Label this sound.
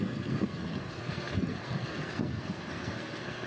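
fire truck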